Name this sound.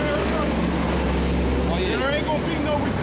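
vehicle engine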